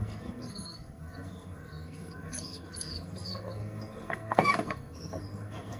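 Small birds chirping in short rising-and-falling notes over a low steady hum, with one louder, sharper sound about four seconds in.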